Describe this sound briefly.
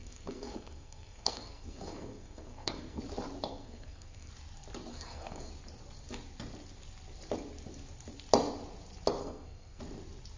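Minced garlic sizzling in hot oil in an aluminium wok, with a spatula clicking and scraping against the pan as it is stirred.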